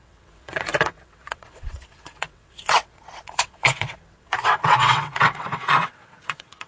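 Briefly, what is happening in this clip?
Hard plastic model-kit hull parts being handled and test-fitted: irregular sharp clicks and short scrapes as the pieces knock, slide and press against each other.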